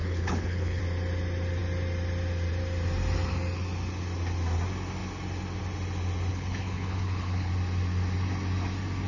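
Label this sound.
excavator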